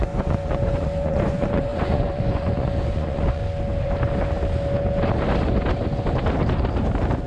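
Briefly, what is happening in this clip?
Small motor boat's engine running steadily at speed, a constant whine, with heavy wind buffeting the microphone and water rushing and splashing along the hull.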